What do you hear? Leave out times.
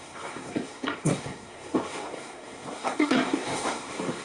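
Plastic parts of an electric fly trap being handled: scattered light clicks, knocks and scrapes as its lid section is lifted off the base and moved about.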